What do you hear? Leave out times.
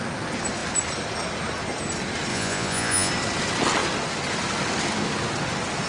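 A car driving slowly along a street and pulling up, its engine running steadily over street noise.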